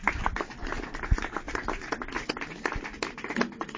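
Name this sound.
crowd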